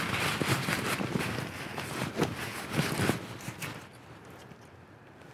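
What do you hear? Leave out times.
Footsteps on woodland leaf litter and the handling of a backpacking tent: nylon fabric rustling and metal pegs clicking as it is pegged out and adjusted.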